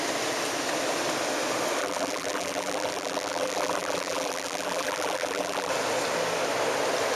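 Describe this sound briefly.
Steady, even hiss of falling rain or sleet.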